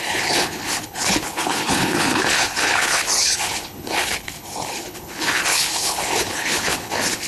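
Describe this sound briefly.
A paper tissue rubbing and wiping across a smartphone's glass screen, crinkling in the hand: faint, uneven rustling strokes as the bare screen is cleaned of grease.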